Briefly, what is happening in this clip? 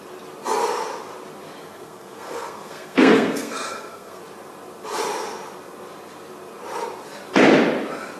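A woman doing 18 kg kettlebell jerks.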